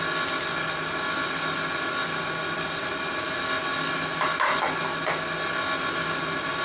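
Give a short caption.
Steady machine hum with a few scattered sharp clicks and knocks as plastic pet bowls and a can of cat food are handled on a hard floor.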